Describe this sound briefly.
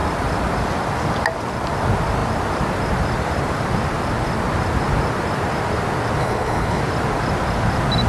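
Distant Embraer ERJ-145 regional jet landing and rolling out, a steady, even jet noise.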